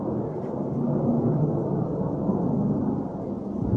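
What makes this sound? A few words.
aircraft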